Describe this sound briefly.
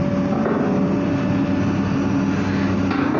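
Long-arm excavator's diesel engine running steadily as it lifts a steel sheet pile.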